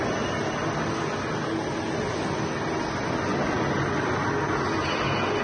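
Conical twin-screw extruder gearbox running, its helical gears meshing in oil, giving a steady mechanical drone that holds even throughout.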